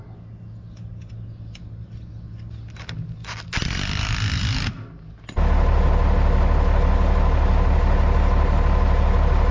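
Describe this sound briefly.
Scattered clicks and knocks over a faint low hum.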